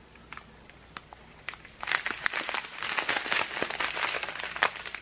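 Clear plastic bags of small square diamond-painting drills being handled: the plastic crinkles and the drills shift inside. A few faint ticks at first, then steady crinkling from a little over a second in.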